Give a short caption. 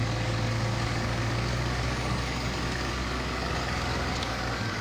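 Heavy diesel engines running: a wheel loader close by and a crawler excavator digging sand.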